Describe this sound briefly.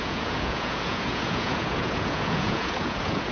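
Whitewater rapids on a river in high water, a steady, even rush of water with no breaks.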